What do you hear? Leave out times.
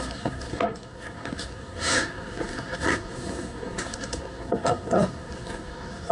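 Close-miked eating sounds.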